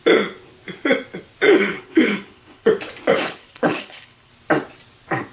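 A man laughing hard in short, loud bursts, about two a second, each falling in pitch.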